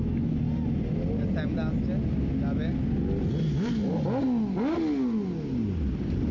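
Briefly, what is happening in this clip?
Large sport motorcycle engines running with a steady, deep rumble.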